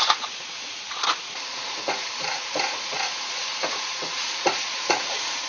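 Ground beef and onions sizzling in vegetable oil in a frying pan while a wooden spatula stirs through them, with a short scrape against the pan about every half second.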